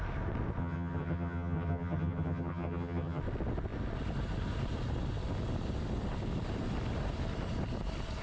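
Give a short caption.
Wind rushing over the microphone of a camera on a racing bicycle moving at about 25 mph, with steady road rumble and a few faint steady tones.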